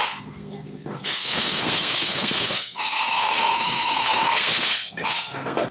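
Compressed-air blow gun hissing in blasts with a whistling tone, blowing clean a diesel filter housing part. A blast ends just after the start, a long blast breaks briefly halfway and stops about four and a half seconds in, and a short puff follows.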